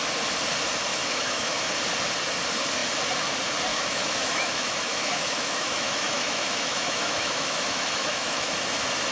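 Steady rushing of water pouring over the low check-dam cascade on the Kaveri river, an even unbroken noise.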